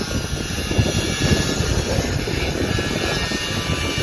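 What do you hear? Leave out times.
Handheld angle grinder grinding a steel bar, a steady rough grinding noise.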